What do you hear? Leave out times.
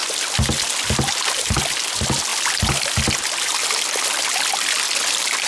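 Water being poured from a small bottle into the clear cylinders of a solar hydrogen electrolysis model, a steady splashing trickle.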